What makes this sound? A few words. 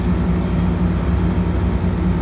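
safety eyes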